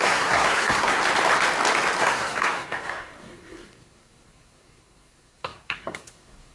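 Audience applauding, dying away about three seconds in. A few sharp clicks of snooker balls follow, a quick cluster about five and a half seconds in and another near the end.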